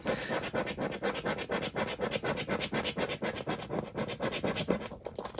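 Scratch-off coating on a lottery scratchcard being rubbed away in quick repeated strokes, a faint steady scraping.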